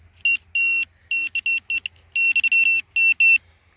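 Handheld metal-detecting pinpointer beeping as it is probed through loose soil in a dug hole: a string of about a dozen short, high beeps at uneven spacing, crowding closer together around the middle as the tip nears the buried metal target.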